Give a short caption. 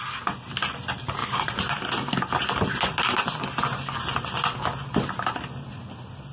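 Black heat transfer vinyl being peeled by hand off its clear plastic carrier sheet while weeding a cut design.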